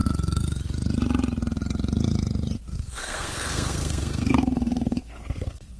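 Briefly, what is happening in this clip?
Leopard growling.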